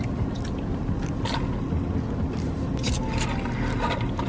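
Someone sipping an iced drink through a plastic straw from a plastic cup: quiet sips with short scraping clicks from the cup and straw, several between about one and a half and four seconds in, over a steady low hum.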